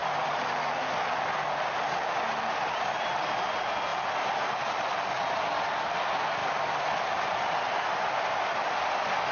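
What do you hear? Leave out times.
Ballpark crowd cheering steadily, celebrating a game-winning hit.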